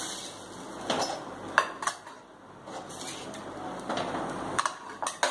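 A spatula scraping and clinking against an iron tawa in short strokes, working excess dosa batter off the pan. The sharp clinks are scattered through, loudest at the start and about one and a half seconds in.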